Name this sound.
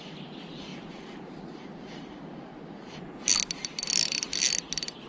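metal clinking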